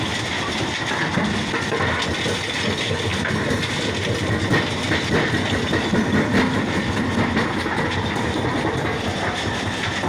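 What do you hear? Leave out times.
Vibrating grizzly feeder running loaded with rock boulders: a loud, steady mechanical rattle.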